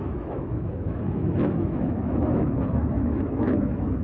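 Fighter jet's engines heard from the ground during a flying display: a loud, rumbling jet noise that swells in the middle, with a couple of sharp crackles, and eases near the end.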